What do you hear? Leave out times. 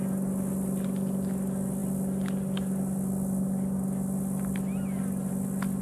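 A steady low hum that holds one pitch throughout, over a faint high hiss, with a few faint scattered clicks.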